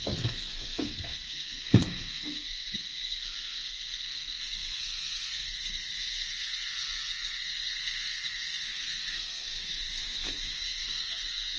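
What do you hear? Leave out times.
Steady high-pitched night chorus of insects and frogs.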